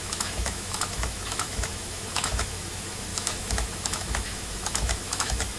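Computer keyboard keys tapped in quick, irregular succession, a few clicks a second, as digits are deleted from a table. A faint steady hum lies underneath.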